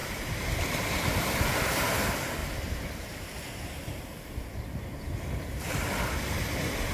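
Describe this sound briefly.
Small sea waves breaking and washing up a coarse sand beach.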